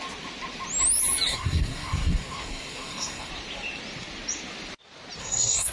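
Two shrill, very high calls, each sweeping up and then down, about four seconds apart. Two dull low thumps come between them, over a steady outdoor background with faint repeated chirps.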